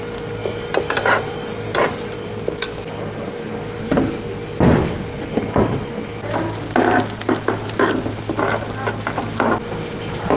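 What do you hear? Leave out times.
Plastic spatula scraping and knocking on a hot electric griddle while a Korean egg roll (gyeran-mari) is rolled, over a light sizzle of egg frying in oil.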